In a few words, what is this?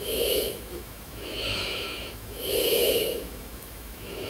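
breathing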